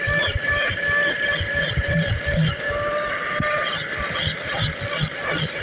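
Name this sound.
metal file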